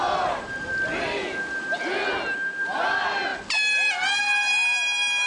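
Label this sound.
air horn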